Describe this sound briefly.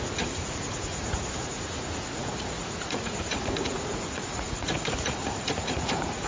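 Steady high-pitched chorus of crickets chirping in a grassy meadow, with a few sharp clicks scattered through it.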